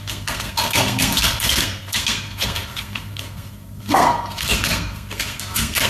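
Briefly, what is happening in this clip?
A terrier barking repeatedly inside a moving car.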